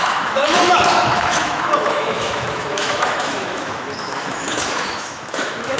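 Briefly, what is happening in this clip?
Table tennis ball clicking off rackets and the table in quick rallies, with gaps between points.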